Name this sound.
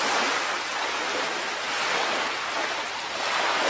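rushing noise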